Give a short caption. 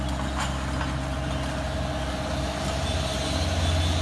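LiuGong 906F mini excavator's diesel engine running steadily as it crawls on its tracks down a tow truck's ramp, with a few short metallic clanks scattered through.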